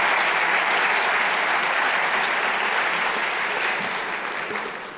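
Audience applauding a speaker at the end of his talk, a steady clatter of many hands that tapers off over the last second or so.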